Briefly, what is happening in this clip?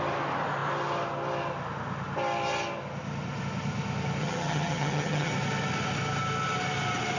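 Florida East Coast GE ES44C4 diesel locomotives passing close by, engines running with a steady low drone.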